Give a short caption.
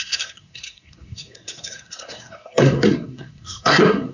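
Steel pot clinking and scraping lightly against a glass tray as thick dough is poured out.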